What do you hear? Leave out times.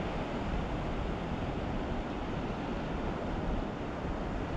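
Steady rush of wind on the microphone mixed with ocean surf washing up the beach, a continuous noise heaviest in the low end.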